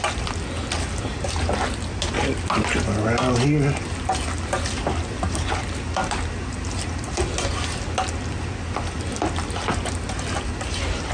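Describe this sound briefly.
Spoon stirring cream of mushroom soup into a pot of browned meat and onions, scraping and knocking against the pot in scattered sharp clicks over a steady sizzle of the food cooking.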